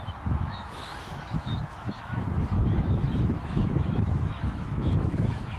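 Wind buffeting the microphone in uneven low gusts, with faint short high-pitched calls in the distance.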